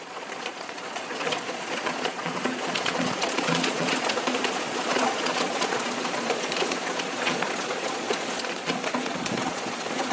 Heavy rain on an open window with decreasing intensity during a late summer thunderstorm. South Yorkshire, England August 2017. Recorded with voice recorder on a Samsung Galaxy S8 smartphone and edited in Adobe Audition.